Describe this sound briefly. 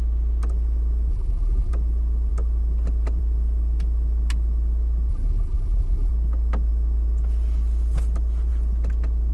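Sharp, irregularly spaced clicks from the Supra's rotary infotainment controller knob as it is turned and pressed through the menus, about a dozen in all, over a steady low hum in the car's cabin.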